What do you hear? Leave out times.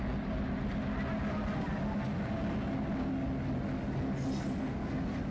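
An ALCo diesel locomotive running light past close by, its engine chugging loudly and steadily.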